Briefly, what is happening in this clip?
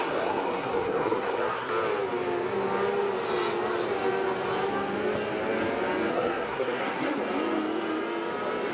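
Several Super 600 micro sprint cars' 600cc motorcycle engines running together as the pack laps a dirt oval. Their pitch wavers up and down continuously with the throttle.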